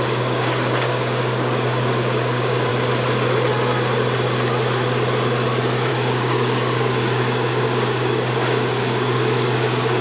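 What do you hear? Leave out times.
Truck-mounted borewell drilling rig running with a steady, loud drone while it drills, flushing muddy water and rock cuttings up out of the borehole.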